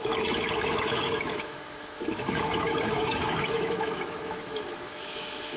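Scuba regulator exhaust heard underwater: two exhalations, each a rush of bubbles lasting one to two seconds, with a short pause between them.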